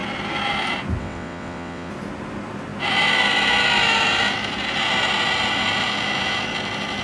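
Cat-in-a-box coin bank's small electric motor and gears running as the toy cat pops up out of the lid: a short steady whir near the start, then a louder one lasting about five seconds.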